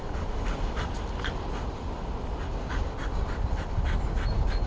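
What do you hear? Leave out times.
Appenzeller Sennenhund panting, over a steady low rumble with scattered faint short clicks.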